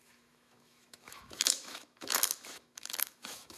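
Thick speckled slime being stretched and squished by hand, giving a handful of short crackly squishes that start about one and a half seconds in.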